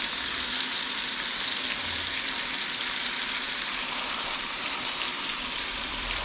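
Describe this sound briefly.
Pieces of lake trout frying in a pan on a gas stove, a steady sizzle.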